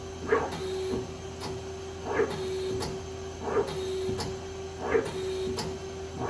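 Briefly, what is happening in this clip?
Mazak Smart 350 CNC turning center running with a steady hum.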